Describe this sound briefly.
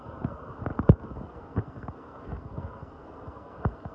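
Shallow stream flowing over a pebble bed, heard from underwater.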